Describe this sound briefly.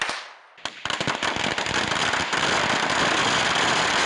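A mass of bundled firecracker bricks, about ten thousand small firecrackers, going off together in a continuous dense crackle of rapid bangs.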